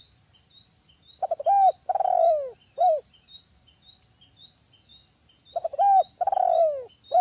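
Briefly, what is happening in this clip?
Spotted dove cooing. A short phrase of three or four notes.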